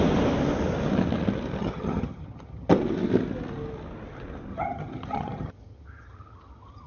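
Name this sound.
inline skates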